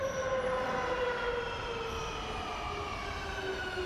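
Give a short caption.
Madrid Metro 3000-series electric train pulling into the station and braking.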